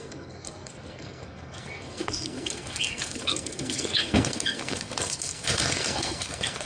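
Domestic pigeons flapping their wings in a flurry of quick wingbeats as they come out of their coop, starting about one and a half seconds in, with some soft cooing.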